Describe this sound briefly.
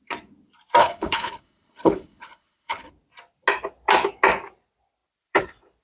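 Scattered metallic clinks and knocks of hand tools and metal parts being handled while a scooter exhaust is bolted on: about a dozen short, sharp strikes at irregular intervals.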